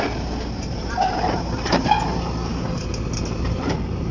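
A heavy-equipment engine running steadily, with a few sharp knocks; the loudest come just after the start and about two seconds in.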